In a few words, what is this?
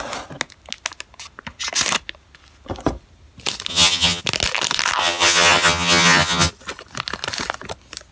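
card pack wrapper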